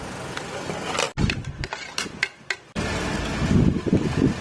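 Cutlery clinking and tapping against plates and bowls at a dinner table, with a few sharp clinks in the middle, over a steady room hum that changes abruptly twice.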